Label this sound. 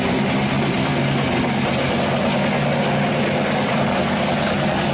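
car exhaust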